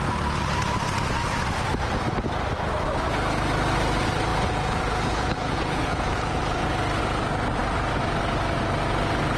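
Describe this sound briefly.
Rental go-kart running at racing speed, heard from on board: a steady rush of wind and motor noise, with a faint whine that falls and rises in pitch several times as the kart slows and speeds up again.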